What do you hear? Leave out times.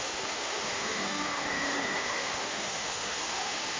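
Shark upright vacuum cleaner running steadily with a high motor whine, sucking dry soil out of a heavily soiled carpet.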